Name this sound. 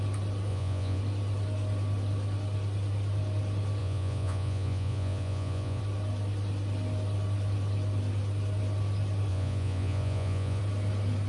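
drill press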